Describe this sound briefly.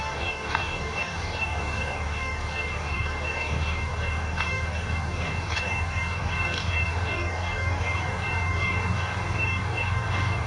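Diesel freight locomotives approaching: a low engine rumble that grows steadily louder, with a faint steady high-pitched ringing over it and a few faint clicks.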